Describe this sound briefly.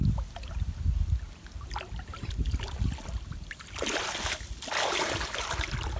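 Water sloshing and splashing in a shallow, weedy canal as a person wades and rakes his hands through the muddy water and water plants. The splashes come irregularly.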